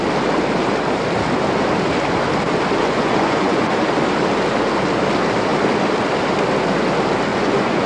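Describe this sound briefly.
A steady, even rushing noise that does not change or break.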